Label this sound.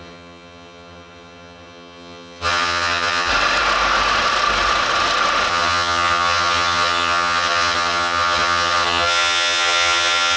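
power tool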